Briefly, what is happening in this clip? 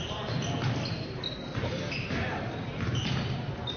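Basketball game in a gym: the ball bouncing on the hardwood amid indistinct voices of players and spectators, echoing in the large hall.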